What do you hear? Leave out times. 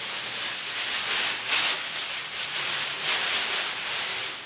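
Large plastic wrapping sheet rustling and crinkling as it is pulled off a refrigerator.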